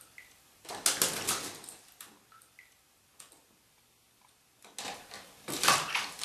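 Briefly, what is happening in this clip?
African grey parrot splashing in a sink of water in four bouts, dunking head-first and belly-flopping, with quieter pauses between.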